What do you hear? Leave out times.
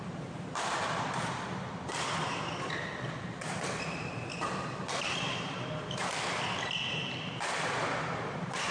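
Badminton racket strings striking a shuttlecock again and again at irregular intervals, with sneakers squeaking on the court mat. A steady low hum runs underneath.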